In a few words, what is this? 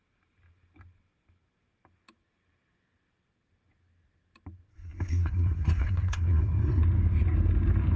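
wind noise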